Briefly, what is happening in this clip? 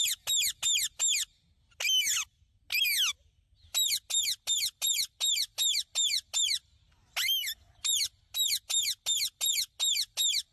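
Indian ringneck parakeet calling. It gives a few harsh, falling screeches.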